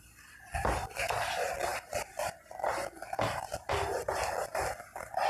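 A cloth duster wiped over a whiteboard in a series of irregular rubbing strokes, erasing the marker writing.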